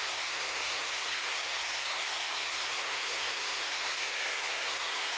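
Waterfall and water rushing over rocks: a steady, unbroken hiss.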